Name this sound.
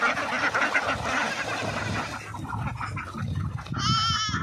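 duck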